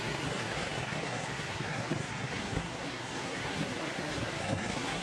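Steady outdoor hiss with wind on the microphone, and a few faint low bumps in the second half.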